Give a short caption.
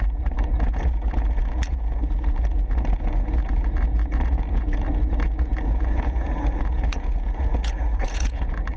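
Mountain bike ridden along a rough dirt singletrack: a loud, steady low rumble with constant rattling and clicking from the bike over the bumpy ground.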